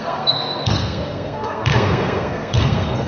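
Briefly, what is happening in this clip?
Basketball play echoing in a sports hall: players' shouts, a ball bouncing on the wooden court, and short high sneaker squeaks.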